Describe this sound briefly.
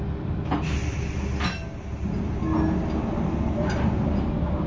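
Electric suburban train running along the track, heard from inside the car: a steady low rumble and hum, with three sharp metallic clinks.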